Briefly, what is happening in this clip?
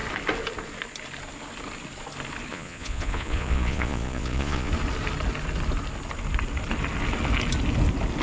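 Mountain bike riding a dirt singletrack, heard from a camera mounted on the rider: wind rumbling on the microphone over a steady crackle of knobby tyres on dirt and leaves, with frequent clicks and rattles from the bike.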